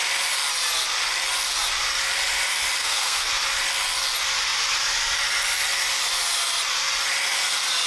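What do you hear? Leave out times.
Handheld angle grinder running steadily with its disc against a steel knife blade, a constant motor whine under the grinding hiss.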